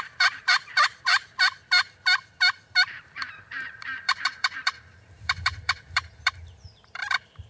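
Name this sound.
turkey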